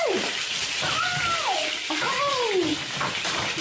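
Food sizzling in a frying pan on an electric stove, under four high calls that each rise and then fall in pitch, about a second apart.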